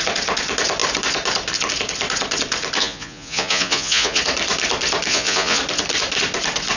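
A small deck of oracle cards being shuffled in the hands: a fast run of crisp card-edge clicks, with a short break a little under halfway through.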